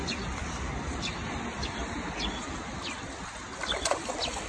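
Birds chirping in short, scattered calls over a low, steady rumble.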